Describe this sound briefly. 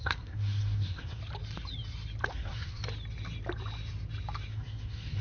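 Light splashing and dripping of shallow water around a floating plastic bottle fish trap as it bobs and tips, with scattered small clicks over a faint steady hum.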